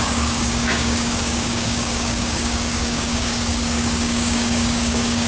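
Room tone: a steady hiss with a faint steady low hum, and one faint click about a second in.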